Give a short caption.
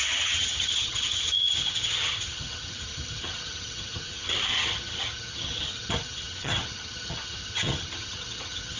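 Crinkling and rustling of packaging in several spells.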